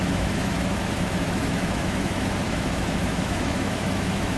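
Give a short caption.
A steady machine hum with a low drone, unchanging throughout.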